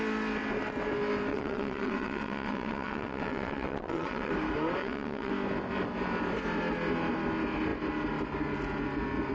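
Ferrari Mondial 3.2's V8 through a custom exhaust, heard from inside the cabin at cruising speed. It holds fairly steady revs, and the pitch drops gently near the end as it eases off.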